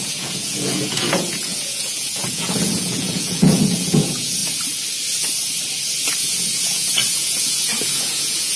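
A steady high hiss with a faint murmur of voices, and a sharp knock about three and a half seconds in.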